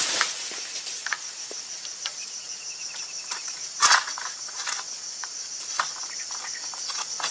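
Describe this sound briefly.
A long-pole harvesting sickle (Tiger 888 egrek) working in an oil palm's crown: several sharp snaps and bursts of leafy rustling as the blade hooks and cuts at fronds and a fruit bunch. Under it runs a steady high drone of insects.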